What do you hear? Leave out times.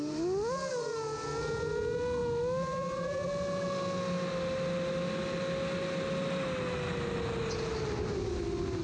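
Whine of an FPV quadcopter's electric motors and propellers, picked up by the camera on the quad.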